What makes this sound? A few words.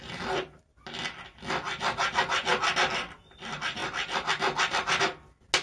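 hand file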